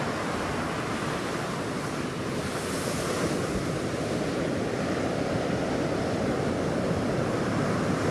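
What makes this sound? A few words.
ocean waves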